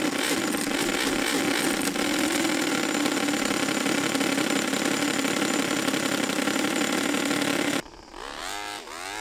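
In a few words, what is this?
RC car engine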